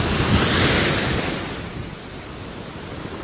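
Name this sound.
wind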